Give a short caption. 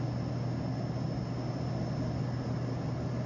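Steady cabin noise of a passenger aircraft in flight: engine and airflow drone with a strong low hum and a thin, steady high whine above it.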